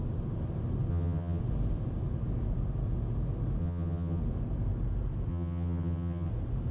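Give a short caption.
Steady cabin noise of a 2019 Volkswagen Polo on the move: its 1.0-litre three-cylinder turbo petrol engine droning under a low road and wind rumble, which the car's modest sound insulation lets through.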